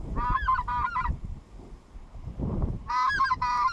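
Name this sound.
goose honk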